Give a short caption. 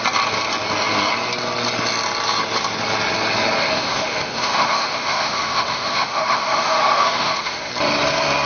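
Electric angle grinder fitted with a metal blade, working as a push grass cutter, running at speed and cutting through tall dry grass.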